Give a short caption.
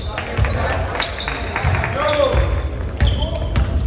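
Basketball bouncing on a hardwood gym court amid players' and spectators' voices in a large, echoing gym.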